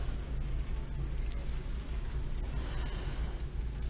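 Plastic shopping cart rolling along a store floor: a steady low rumble with a light mechanical rattle.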